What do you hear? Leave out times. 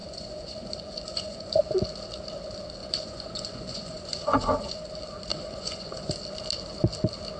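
Underwater ambience heard through a camera housing mounted on a speargun.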